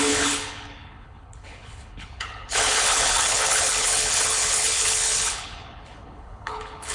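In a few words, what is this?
power tool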